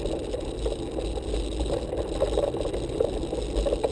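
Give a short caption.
Road bicycle climbing on asphalt, heard through a handlebar-mounted camera: a steady rolling rumble with light, irregular rattling.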